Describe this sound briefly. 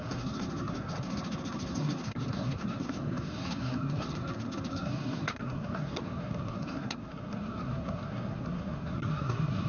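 A workshop machine motor running with a steady hum.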